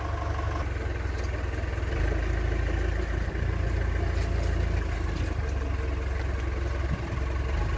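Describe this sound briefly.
Tractor loader's engine running steadily while it hoists a slung hydraulic pump.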